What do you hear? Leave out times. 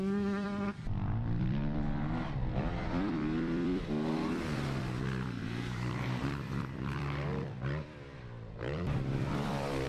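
Dirt bike engines revving up and down, the pitch rising and falling over and over as the riders work the throttle. The sound switches abruptly a few times from one bike to another.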